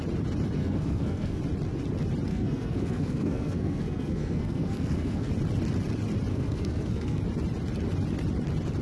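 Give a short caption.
Steady low rumble inside a car driving through a flooded street: engine and floodwater washing against the car.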